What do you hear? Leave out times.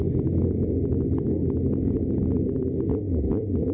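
Several motorcycle engines running at low speed close by, their notes rising and falling as they rev and throttle off in slow traffic.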